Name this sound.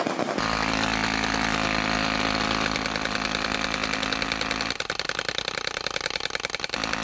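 machine gun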